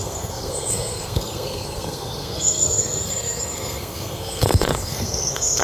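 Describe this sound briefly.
Small birds chirping and twittering throughout, often in quick runs of repeated chirps.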